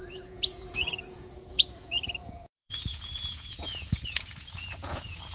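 Birds chirping: short high curling peeps repeated every half second or so, with a few sharp clicks and knocks. The sound breaks off for a moment about two and a half seconds in, then the chirping goes on.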